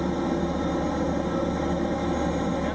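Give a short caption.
Steady drone of a parked Airbus A320 airliner's running machinery on the apron: a constant low hum with a faint high whine.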